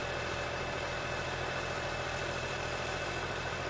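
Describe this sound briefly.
CASE W20C wheel loader's diesel engine running steadily at idle, with a steady high whine over it while the loader arm and bucket are worked through the hydraulics.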